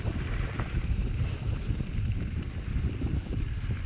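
Wind buffeting the microphone of a helmet-mounted camera on a mountain bike rolling down a loose gravel trail, with a steady low rumble and scattered small knocks from the tyres and bike over the stones.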